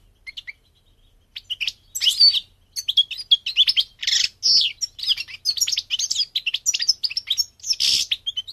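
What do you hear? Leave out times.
European goldfinch singing: rapid, high-pitched twittering phrases in several long bursts, with short pauses between them.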